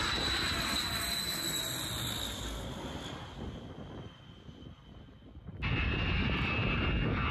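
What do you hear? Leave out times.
Aircraft engines.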